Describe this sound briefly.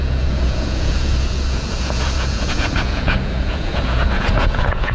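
Dive boat's engine running with a steady low drone, with wind and a run of knocks and rattles from gear on deck.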